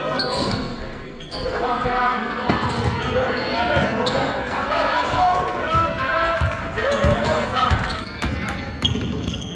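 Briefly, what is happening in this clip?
A basketball bouncing on a hardwood gym floor as it is dribbled, amid shouting and chatter from players and spectators, all echoing in a large gymnasium.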